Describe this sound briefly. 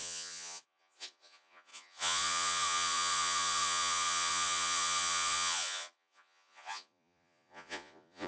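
Preethi mixer grinder running in two bursts while grinding a spice paste.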